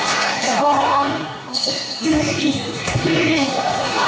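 Volleyball being struck and played during a rally in a gymnasium hall, with a few sharp ball contacts over the continuous voices of players and spectators.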